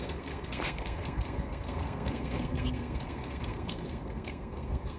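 Footsteps of a person walking on a paved street, about two a second, over a low rumble, with one sharper click a little under a second in.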